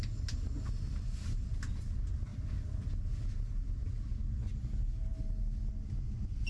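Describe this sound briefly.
Passenger train running along the track, heard from inside the carriage: a loud, steady low drone with a few faint clicks.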